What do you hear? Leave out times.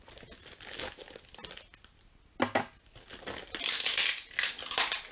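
Cardboard parcel being opened by hand.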